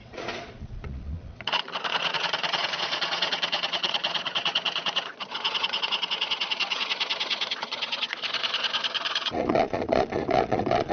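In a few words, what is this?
fret saw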